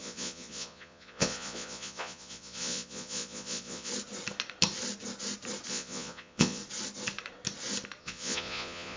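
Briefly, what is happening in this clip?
Close-up scratchy rubbing and scraping strokes of hand tools working a rubber printing block.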